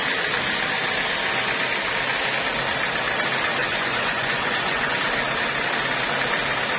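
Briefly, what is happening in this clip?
Vertical band sawmill running and sawing through a teak cant: a steady mechanical hiss of blade and motor, with a strong high tone in the noise.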